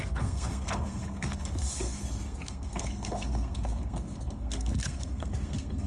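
A goat eating mango: irregular wet clicks and crunches of its biting and chewing.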